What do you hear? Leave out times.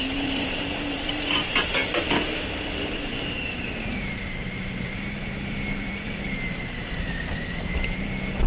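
Snow Joe electric snow thrower running steadily, a high wavering motor whine over a low hum.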